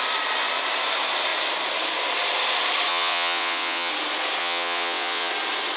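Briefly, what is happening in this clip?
KiHa 40 series two-car diesel railcar pulling away and passing close by, its diesel engines working under load with a whine that rises in pitch.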